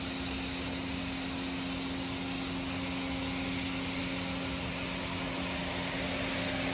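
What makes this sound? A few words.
garbage truck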